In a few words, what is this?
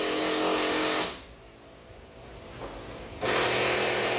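machine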